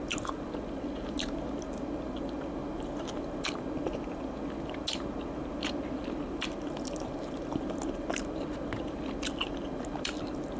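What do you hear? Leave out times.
Close-miked chewing and biting while eating oven-roasted chicken wings.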